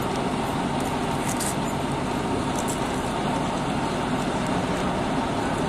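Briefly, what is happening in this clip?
Steady low rumble of vehicle engines and road traffic.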